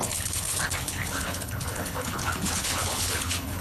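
A Boston terrier making a run of short, quick sounds close by, bunched in the first second or so, then quieter.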